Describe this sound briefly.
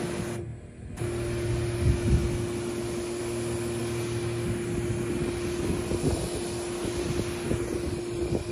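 Electric ride-on vacuum road sweeper running: a steady rushing hiss from its vacuum with a steady hum underneath.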